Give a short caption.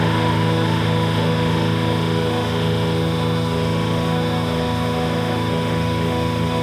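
Twin outboard motors, a 15 hp and a 25 hp, running together at a steady cruising speed over the rush of water from the boat's wake.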